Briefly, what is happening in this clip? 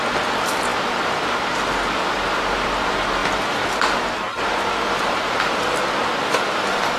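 Tarot cards being handled off-camera: a handful of light clicks and taps scattered over a steady faint hiss.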